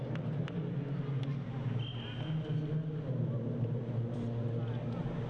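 Indistinct voices echoing in an indoor ice rink, with scattered sharp clicks and a brief high tone about one and a half seconds in.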